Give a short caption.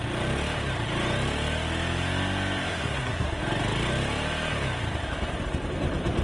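Bajaj Pulsar 150's single-cylinder engine running at idle.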